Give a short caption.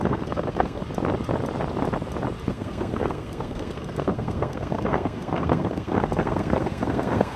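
Wind buffeting the microphone of a camera moving along the road, a steady, fluttering rush with road noise underneath.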